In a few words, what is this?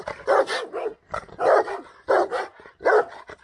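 dog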